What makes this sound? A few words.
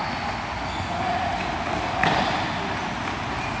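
ball kick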